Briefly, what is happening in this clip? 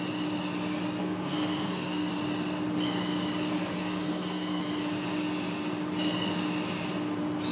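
Large lathe facing a metal flange: a steady machine hum and hiss.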